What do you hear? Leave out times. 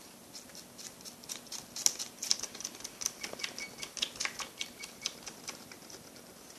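Slime being squished and poked by fingers against a wooden tabletop.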